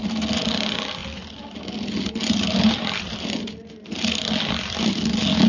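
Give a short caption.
A toy car pushed by hand around a track of plastic blocks.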